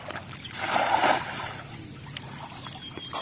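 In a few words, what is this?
cast net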